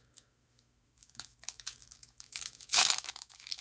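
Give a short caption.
Foil booster-pack wrapper being torn open and crinkled by hand.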